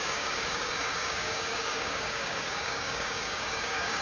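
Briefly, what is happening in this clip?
Carriage band sawmill running steadily, the log carriage carrying a tree-of-heaven log through the blade: an even, continuous machine noise with no breaks.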